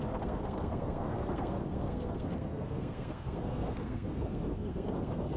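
Wind buffeting the microphone during a fast downhill ride, a steady low rumble with faint rattles and knocks from the rough trail.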